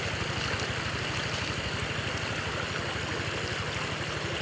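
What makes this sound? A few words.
stream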